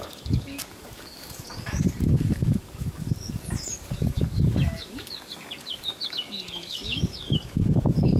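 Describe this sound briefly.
Small birds chirping repeatedly.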